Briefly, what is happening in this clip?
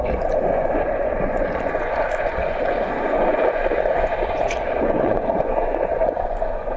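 Muffled rushing and gurgling of water around a camera held underwater, with a steady hum running through it.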